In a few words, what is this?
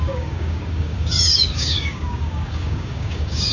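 kitten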